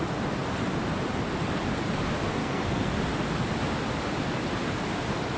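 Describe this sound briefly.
Ocean surf washing steadily on a beach: an even rush of water with no distinct single wave breaks standing out.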